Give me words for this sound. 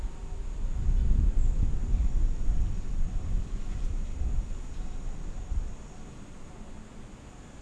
Soundscapes > Other
250811 115819 PH San Agustin bell ringing at 12 noon
San Agustin bell ringing at 12 noon. I recorded this file during an unusually calm midday, from the terrace of a house located at Santa Monica Heights, which is a costal residential area near Calapan city (oriental Mindoro, Philippines). One can hear the bell of the nearby seminary ringing, with a bit of wind (unfortunately). Recorded in August 2025 with a Zoom H6essential (built-in XY microphones). Fade in/out applied in Audacity.
ambience, atmosphere, bell, birds, breeze, Calapan-city, calm, church, church-bell, field-recording, Philippines, ring, ringing, San-agustin, seminary, soundscape, wind